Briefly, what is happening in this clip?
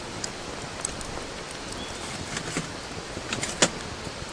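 Small wood fire crackling: a few sharp, irregular pops over a steady low hiss.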